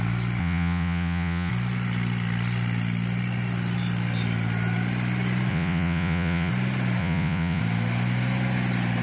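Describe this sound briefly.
Kubota tractor's diesel engine running steadily under load, driving a rotary tiller through muddy ground.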